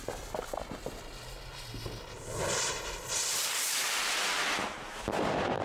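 Weco Targa "Rebel in Pink" skyrocket: the fuse sputters with a few small pops, then the motor catches with a loud rushing hiss for about a second and a half as the rocket launches. Near the end comes a sharp bang as it bursts, with a short crackling tail.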